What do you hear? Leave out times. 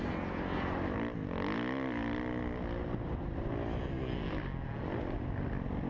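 Motocross dirt bike engine heard from the rider's helmet camera, revving up and falling back again and again as the throttle is opened and closed and the rider shifts along the track. Short knocks now and then break through the engine sound.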